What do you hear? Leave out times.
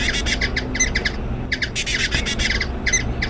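A sequence of bird calls. It opens with a northern lapwing's rising 'pee-wit' call.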